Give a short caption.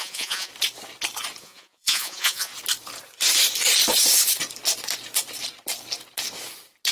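Close-up crunching and chewing of crispy fried chicken: a string of sharp crackles.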